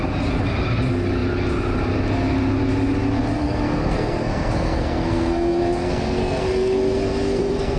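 Super stock race car's V8 engine at speed on the track, heard from inside the cockpit. Its note climbs gradually through the middle and eases a little near the end. The engine is firing on all eight cylinders after its repairs.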